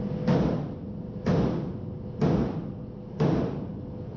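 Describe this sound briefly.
Steady hum of a running shop machine, under sharp knocks on the bare steel car body.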